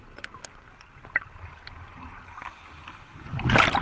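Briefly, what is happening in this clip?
Scuba diver breathing through a regulator underwater.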